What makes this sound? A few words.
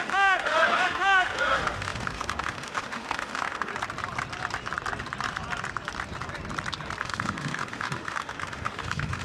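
voices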